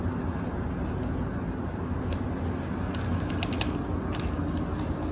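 Plastic buttons of a TV remote control clicking several times, mostly in a quick cluster just past the middle, over a steady low room hum.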